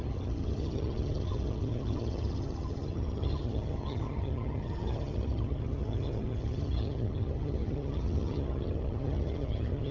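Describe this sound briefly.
Outdoor ambience: a steady low rumble with faint, scattered bird chirps throughout.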